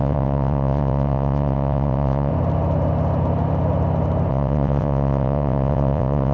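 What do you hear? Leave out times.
Harley-Davidson Sport Glide's V-twin engine running under way.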